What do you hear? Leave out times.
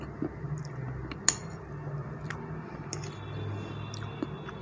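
Close-miked chewing of soft, creamy black forest cake, moist and squishy.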